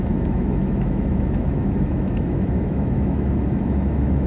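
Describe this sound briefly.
Airbus A320neo's Pratt & Whitney PW1127G geared turbofan engines heard from inside the cabin while climbing after takeoff: a steady, loud low rumble with faint steady whining tones above it.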